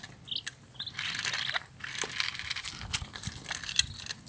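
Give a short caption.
Madagascar teal ducklings peeping.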